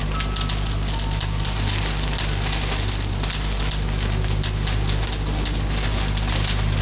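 Charcoal burning in a Weber chimney starter, crackling with sharp irregular pops several times a second as it catches and throws sparks. A steady low hum runs underneath.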